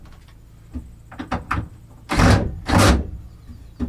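Cordless drill driving mounting screws into a wooden wall: two short bursts just under half a second each, close together near the middle, with light clicks and knocks of handling around them.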